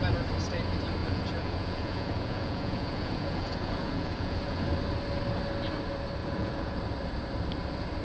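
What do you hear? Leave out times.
Steady road and engine noise heard inside a moving car at highway speed.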